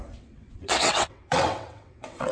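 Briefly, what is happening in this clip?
Scattered knocks, scrapes and clicks of a porcelain toilet being set on its floor flange and handled, in two short clusters with a few single clicks between.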